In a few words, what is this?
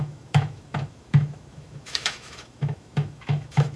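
silicone mold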